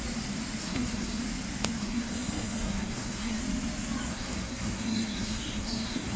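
Steady outdoor forest ambience: an even background rush with a few faint bird chirps about halfway through.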